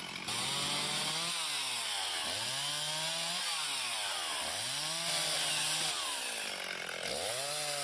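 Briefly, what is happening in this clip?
Stihl chainsaw cutting through the trunk of a felled Norway pine, its engine pitch dropping and rising again over and over as the saw works through the cuts.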